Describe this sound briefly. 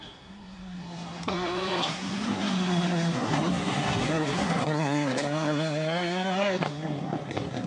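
Rally cars at full attack one after another, engines revving hard and dropping at each gear change and braking point, with some tyre squeal. Among them is a BMW E30 M3.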